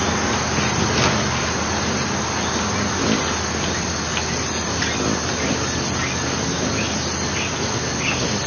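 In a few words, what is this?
vehicle, bird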